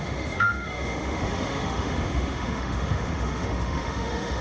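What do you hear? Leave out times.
Sound Transit Link light rail train passing close by, a steady rumble of wheels on rail with a high, sustained wheel squeal.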